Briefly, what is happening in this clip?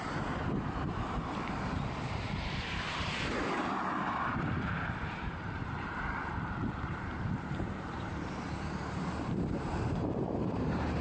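Road traffic on a multi-lane road.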